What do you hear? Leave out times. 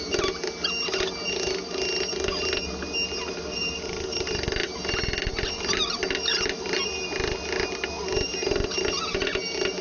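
A wooden mallet tapping a carving chisel again and again as the blade cuts into wood, with a steady high tone underneath.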